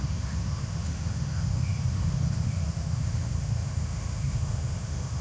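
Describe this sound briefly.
Steady outdoor background noise: a low rumble and a high hiss.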